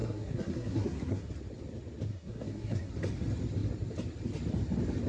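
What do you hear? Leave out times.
Indian Railways passenger coach running along the line, heard from its open window.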